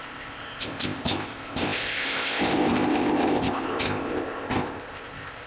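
YH-68210 multi-core sheathed cable lug crimping machine running a work cycle on a fed cable: a few sharp clicks about half a second in, a loud hiss of air lasting about a second, then the mechanism running with a hum and more clicks, settling back to a steady hum near the end.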